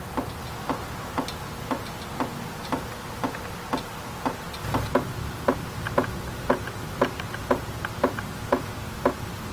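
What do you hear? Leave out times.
Brake fluid dripping from the open bleeder screw of a rear brake caliper into a drain pan during gravity bleeding.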